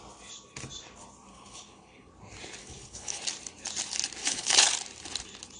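Crinkling of a 1990-91 Pro Set hockey card pack's foil-lined wrapper as it is picked up and handled, faint at first and growing into louder rustles near the end.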